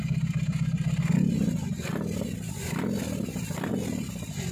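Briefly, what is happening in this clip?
BMW R18's 1,802 cc boxer twin running through custom slip-on mufflers, revved repeatedly by hand on the throttle. The revs rise and fall back to idle several times.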